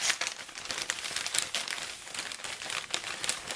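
Paper wrapping crinkling and tearing as a package is unwrapped by hand: a continuous run of crackles and rustles.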